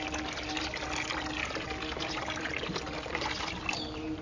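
Water pouring in a steady stream from a stainless steel kettle into a plastic basin already partly full of water, a continuous splashing trickle.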